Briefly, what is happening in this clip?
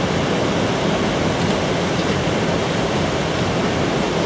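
Steady rushing roar of a tall waterfall of about 100 metres and the river running below it, an even noise that holds constant throughout.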